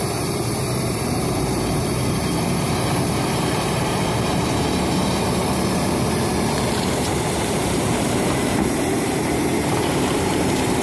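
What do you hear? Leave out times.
Tracked forestry mulcher running, its diesel engine under steady load while the front rotor drum shreds saplings and reeds.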